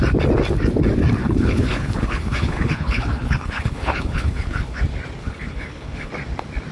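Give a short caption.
Domestic ducks quacking, in short calls on and off, with many small crackles.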